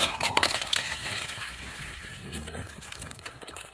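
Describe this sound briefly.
Thin sheet ice over waterlogged grass cracking and crunching underfoot.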